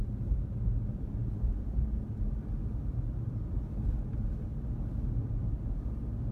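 A 2019 Ram 1500 pickup driving at road speed, heard from inside the cab as a steady low rumble of engine and tyre noise.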